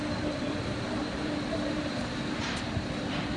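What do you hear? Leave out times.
Steady drone of machinery with an even hiss and a faint high whine.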